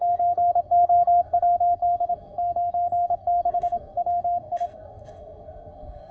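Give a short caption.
Morse code (CW) signals received by small QRP CW transceivers and played through a portable Bluetooth speaker: on-off keyed tones over a band of receiver hiss shaped by a narrow CW filter.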